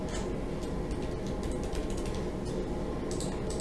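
Scattered light clicks of computer keys and a mouse while cells in a spreadsheet-like table are being edited, over a steady low background hum.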